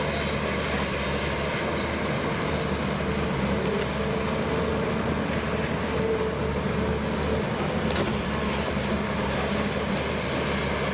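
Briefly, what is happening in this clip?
Diesel engines of excavators and demolition machinery running steadily on a demolition site, a continuous engine hum with a few faint knocks.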